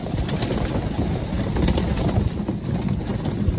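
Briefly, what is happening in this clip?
A flock of racing pigeons cooing together as they crowd in to feed, with a scatter of short taps and wing flutters as they peck and jostle.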